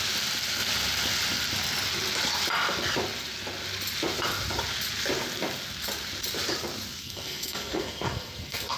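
Vegetables sizzling in oil in a metal kadhai while semolina (sooji) is stirred in with a metal spoon. The spoon scrapes and knocks against the pan in irregular strokes, which come more often in the second half.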